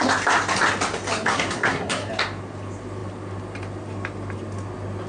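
Scattered applause from a small audience, dying away about two and a half seconds in, leaving a low steady hum.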